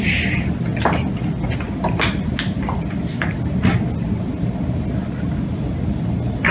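A handful of light clicks and knocks from small lab equipment being handled, the sharpest a little under four seconds in, over a steady low room hum.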